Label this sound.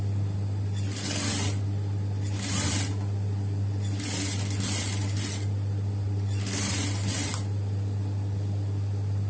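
sewing machine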